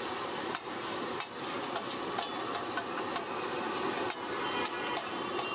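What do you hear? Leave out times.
Egg frying on a large flat griddle, with a steady sizzle and a metal spatula scraping across the plate and knocking against it a few times.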